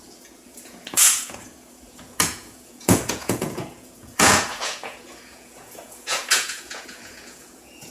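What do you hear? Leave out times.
Kitchen handling noise: a series of sharp knocks and clatters as things are put down and moved.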